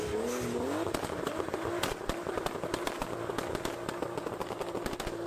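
Nissan 240SX S14 doing a burnout: the engine is held at high revs, its pitch wavering at first and then holding steady, with rapid crackling pops from the exhaust over the spinning rear tyres.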